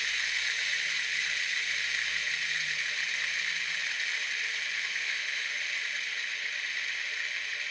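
An LED fidget spinner's 608 ball bearing whirring steadily as the spinner turns, slowly getting quieter as it spins down.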